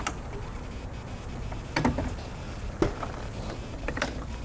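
Four sharp clicks from the Yamaha Grande scooter's smart-key ignition knob being pushed and turned, the loudest about three seconds in.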